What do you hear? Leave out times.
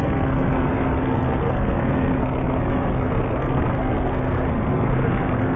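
Electric motor and propeller of a Dynam T-28 Trojan RC model plane running at a steady pitch in flight, under loud wind rushing over the onboard microphone.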